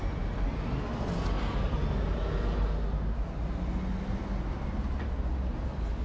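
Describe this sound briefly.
Steady low rumble of vehicle traffic, with a noisy haze over it and no clear single event.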